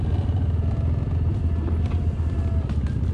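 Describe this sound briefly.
ATV engine running at a steady, even speed while riding.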